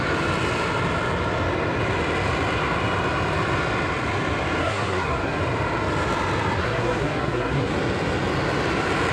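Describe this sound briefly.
F-35B in a vertical hover, its F135 jet engine and shaft-driven lift fan running at hover thrust. A steady, loud roar whose tones slowly slide up and down as the jet turns in place.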